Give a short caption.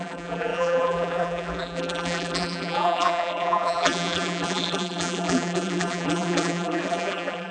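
Floorball game in a sports hall: indistinct shouting of players over repeated sharp knocks of plastic sticks and ball on the floor and boards, echoing in the hall.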